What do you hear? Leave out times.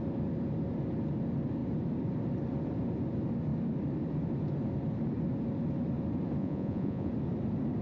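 Loud, steady cabin noise of a jet airliner climbing after takeoff, heard from a seat over the wing: engine drone and rushing air, with a faint steady whine on top.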